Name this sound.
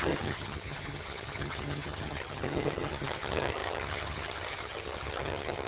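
rain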